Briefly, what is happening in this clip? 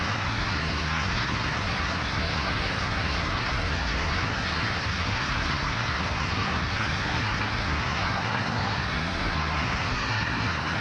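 Steady, unchanging rush of airflow mixed with the Cessna 140A's engine and propeller, picked up by a camera on the wing in flight.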